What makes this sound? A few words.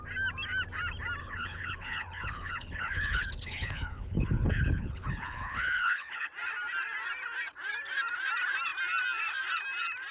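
goose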